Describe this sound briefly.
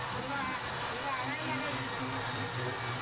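Large vertical band saw running steadily, its blade cutting lengthwise through a thick hardwood slab, with a loud, constant hiss and a steady hum.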